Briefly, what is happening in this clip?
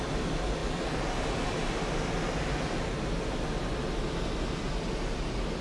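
Steady rush of air streaming past a glider's canopy in unpowered flight, heard from inside the cockpit.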